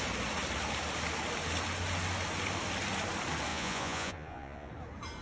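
Fountain jets splashing: a loud, steady rush of water that cuts off abruptly about four seconds in, leaving a quieter murmur of crowd voices.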